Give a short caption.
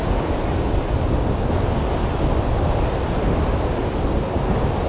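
Ocean surf washing steadily onto the shore, with wind buffeting the microphone.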